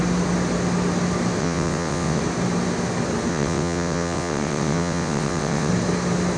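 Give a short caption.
Steady machine drone: a constant rushing noise with a low hum that drops out briefly a few times.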